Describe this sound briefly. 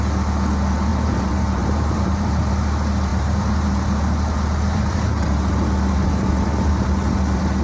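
40 hp EFI Pro-Drive surface-drive outboard (mud motor) running steadily under load, pushing a flat-bottom boat through thick water hyacinths.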